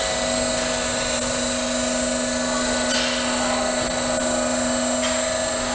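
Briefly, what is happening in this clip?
Hydraulic scissor lift table's electric pump unit running steadily while the platform rises, a constant whine and hum with a high hiss and a few faint ticks.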